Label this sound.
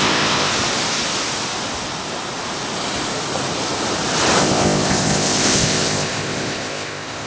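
sound effect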